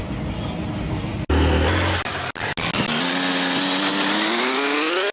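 Motorcycle engine and road rumble across several quick edits. From about three seconds in, the engine note climbs steadily as the bike accelerates, then cuts off suddenly at the end.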